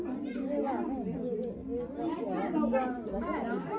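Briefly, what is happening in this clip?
Chatter of several people talking over one another, no single voice clear.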